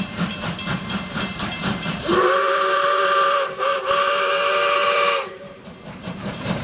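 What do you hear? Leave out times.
South Australian Railways 620 class steam locomotive No. 621 pulling away, its exhaust beats quickening as it gathers speed.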